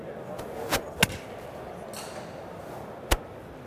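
A golf club being swung, with two sharp clicks about a second in and a louder single click past three seconds, over the faint steady hum of a large indoor hall.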